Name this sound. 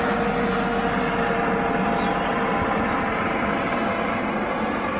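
vehicle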